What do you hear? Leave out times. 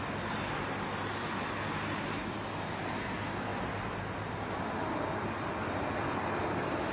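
Steady engine noise: an even rush with a low hum underneath, holding level with no rise or fall in pitch.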